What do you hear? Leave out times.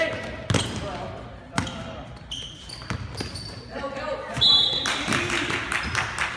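Basketballs bouncing on a hardwood gym floor during a game, with short sharp thuds, among the overlapping voices of players and spectators in the echoing gym.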